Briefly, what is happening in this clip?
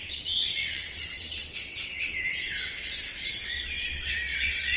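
Several wild songbirds singing and chirping at once, their songs overlapping without pause, over a faint low rumble.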